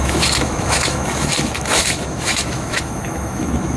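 Footsteps through soaking-wet long grass at a walking pace, about two steps a second, stopping about three seconds in. A steady high insect trill runs behind them.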